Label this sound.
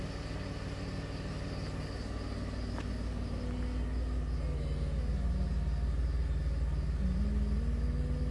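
car engine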